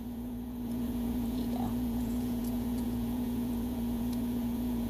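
Steady mechanical hum on one constant low tone, with a few faint clicks as a folding pliers multitool is handled and opened.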